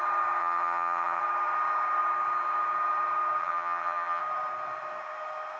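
Sound decoder in an H0 model ÖBB 1116 Taurus electric locomotive playing the loco's traction converter whine as the train pulls away. It is a steady high whine with a lower tone beneath it that fades out about four and a half seconds in, heard through the model's small loudspeaker.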